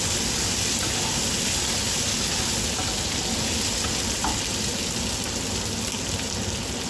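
Whole cherry tomatoes with onion and green chillies sautéing in oil in a pan, sizzling steadily, with a couple of faint light clicks.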